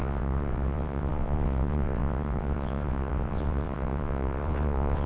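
Outdoor city street noise: a steady low rumble, with a few faint clicks near the end.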